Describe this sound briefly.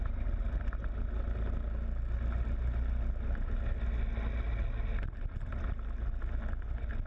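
Rental go-kart engine running continuously while the kart laps the track, heard from a camera on the kart's front fairing with heavy low rumble.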